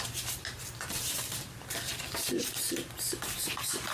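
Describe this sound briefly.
Paper and packaging being handled: irregular rustling and crinkling with light taps and clicks as sticker sheets and a paper packet are moved about. A short held hum of a voice opens it.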